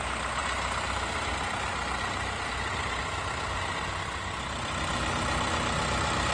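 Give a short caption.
Isuzu 4HK1-TC four-cylinder turbo diesel idling steadily, heard close at the open engine bay.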